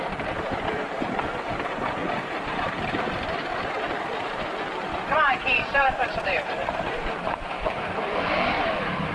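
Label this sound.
truck engine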